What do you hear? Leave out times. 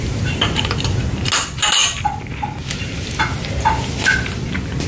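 Pet food bowl clinking as it is set into a wrought-iron bowl stand.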